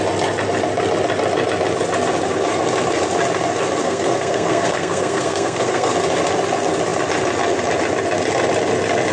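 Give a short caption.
Electric meat grinder running steadily, its auger churning ball fragments into powder with a mechanical rattle.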